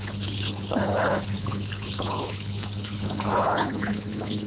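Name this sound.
water splashing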